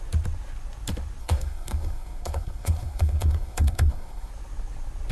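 Computer keyboard typing: an irregular run of keystroke clicks as a short phrase is typed.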